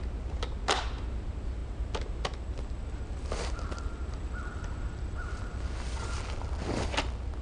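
A few sharp cracks with a short ringing tail, about half a second in, midway and near the end, over a steady low rumble, with a faint high whistling tone in broken pieces in the middle.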